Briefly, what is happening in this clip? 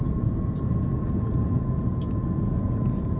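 Cabin noise of an Airbus A330-300 on approach, heard from a seat beside the wing: a loud, steady, deep rush of airflow and engine noise, with a thin steady whine from its Rolls-Royce Trent 700 engines.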